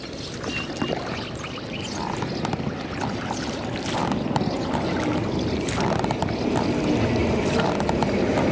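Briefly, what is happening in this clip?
Water splashing and gurgling along the hull of an inflatable boat being rowed along a river.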